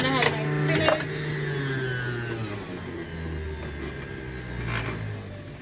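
Electric centrifugal juicer motor running with a steady hum and some clattering near the start, then falling steadily in pitch and fading as it winds down.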